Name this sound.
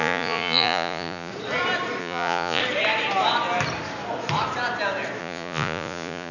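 basketball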